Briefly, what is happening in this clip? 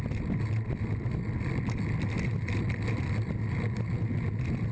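Loud, steady wind noise and rumble on a rider-mounted camera microphone from a mountain bike being ridden at speed, with three brief dips in loudness.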